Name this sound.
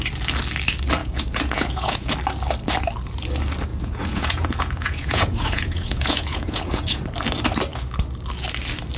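eating crunchy food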